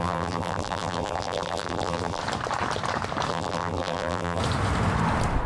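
Scattered applause from a small group of spectators, a dense patter of claps that thins out near the end.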